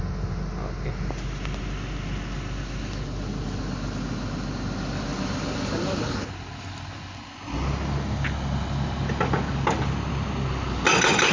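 An excavator's diesel engine runs steadily. About a second before the end, a hydraulic breaker hammer starts firing in a rapid, even series of loud blows, several a second, on its test run after its nitrogen charge was set.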